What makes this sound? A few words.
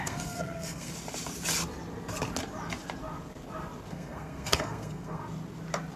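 rooster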